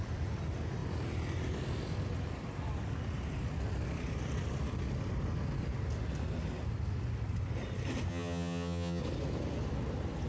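Road traffic, a steady rumble of passing vehicles, with indistinct voices.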